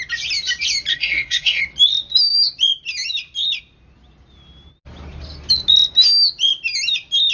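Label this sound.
magpie-robin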